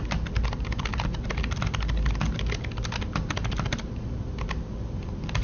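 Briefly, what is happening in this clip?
Typing on a Keychron K3 low-profile mechanical keyboard with brown switches.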